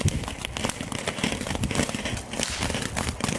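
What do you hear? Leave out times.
Small category 1 firework fountain spraying sparks: a steady hiss.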